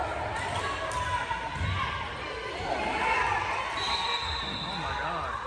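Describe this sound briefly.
Basketball bouncing on a hardwood gym court, with the voices of players and spectators echoing in the hall.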